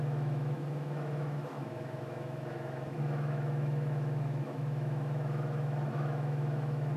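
Bambu Lab P1S 3D printer running, a low steady hum that steps up and down in level every second or so, with a faint tick near the end. The printer sits on a stone paver over a foam base to damp its noise, which holds its measured peak to 53.1 dB.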